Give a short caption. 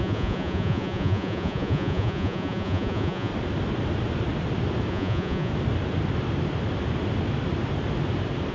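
A wide, multi-tiered waterfall cascading over rock ledges into a pool: a steady, even rush of falling water.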